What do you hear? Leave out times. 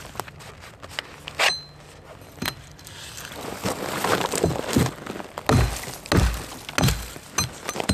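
Cold Steel Viking Battle Axe chopping into a log: a couple of strikes early.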